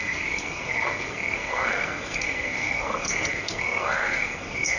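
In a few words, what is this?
cricket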